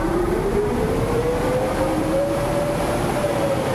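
Bourgault 7000 air seeder's hydraulically driven fan spinning up: a noisy rush of air with a whine that rises in pitch over about three seconds, then levels off and eases slightly near the end.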